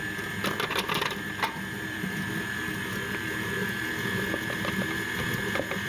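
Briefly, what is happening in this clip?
KitchenAid Classic Plus stand mixer running with a steady motor whine, beating cookie dough as flour is added.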